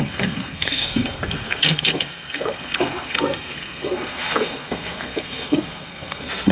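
Small boat on the open ocean: water slapping irregularly against the hull, with light wind on the microphone. Two sharp clicks come a little over one and a half seconds in, and a low thump comes about six and a half seconds in.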